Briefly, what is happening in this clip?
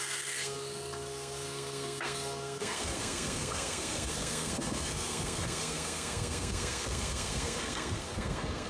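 Electric woodworking machines running: a thickness planer's steady motor hum with the hiss of its cutterhead planing a board.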